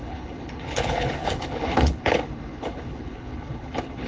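Plastic model-kit parts and sprues being handled: a few scattered rustles and light clicks, with one sharp click a little past two seconds in.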